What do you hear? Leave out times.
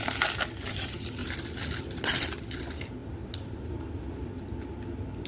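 Blu-ray packaging being handled.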